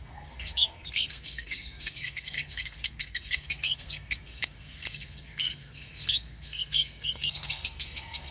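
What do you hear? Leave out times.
Birds chirping.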